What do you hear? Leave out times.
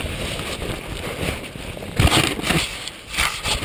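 Rustling, rubbing and knocking of an action camera being handled.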